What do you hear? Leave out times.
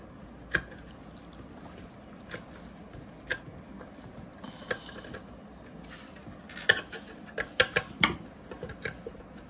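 Screwdriver turning screws out of the finned metal cylinder-head cover of a small portable air compressor: scattered, irregular light clicks and ticks of metal on metal.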